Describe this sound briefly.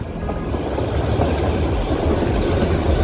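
Kalka–Shimla narrow-gauge toy train running, a steady rumble and clatter of the coaches on the track heard from an open carriage doorway.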